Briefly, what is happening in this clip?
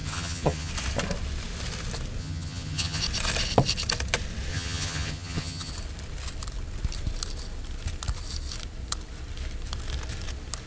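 Scattered rustling, scraping and crackling as eastern blue-tongued skinks shift their scaly bodies against the camera and the grass, over a steady low rumble.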